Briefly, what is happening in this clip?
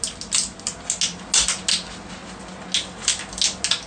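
Irregular light clicks and crackles of a laptop LCD panel being handled and worked free from its lid.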